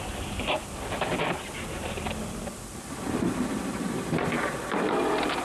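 Skateboard sounds: wheels rolling on pavement, with a string of sharp clacks and knocks from the board's tail and deck hitting the ground, several of them close together near the end.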